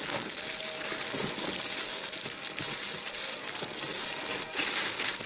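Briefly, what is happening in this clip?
Wrapping paper being torn and crumpled off gift boxes by several hands: continuous crackling, rustling paper with louder sharp rips.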